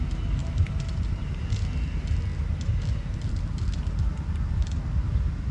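Water spinach plants being pulled up by hand: irregular crisp crackling and rustling of stems and leaves, over a steady low rumble.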